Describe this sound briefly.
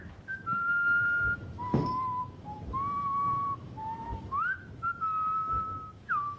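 A person whistling a slow tune, a run of single held notes, several of them swooping up into the note.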